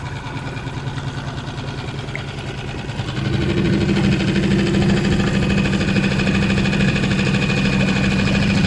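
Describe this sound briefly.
Small boat's outboard motor running slowly.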